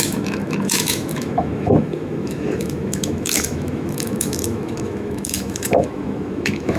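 Snow crab leg shells cracking and snapping as they are broken apart by hand: a string of sharp, irregular cracks, about one or two a second.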